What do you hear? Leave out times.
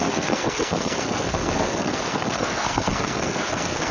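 Propeller engine of a skydiving jump plane running steadily.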